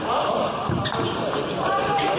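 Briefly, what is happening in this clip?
Table tennis rally: the ball clicks back and forth off the paddles and the table in short, sharp hits, with voices in the background.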